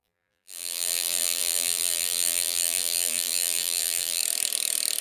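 Bicycle freewheel ratchet clicking very rapidly as the rear wheel spins, starting just under a second in and holding steady.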